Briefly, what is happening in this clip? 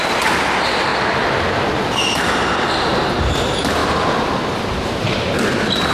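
Squash rally.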